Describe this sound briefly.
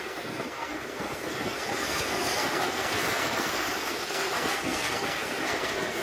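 A MEMU electric multiple-unit train running, heard from inside the coach.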